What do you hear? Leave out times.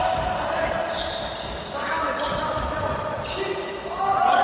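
Live sound of an indoor basketball game in an echoing gym hall: the ball bouncing, sneakers squeaking and players calling out.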